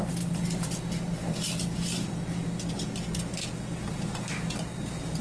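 Scattered light clicks and short scrapes from a metal tape measure being handled, over a steady low hum.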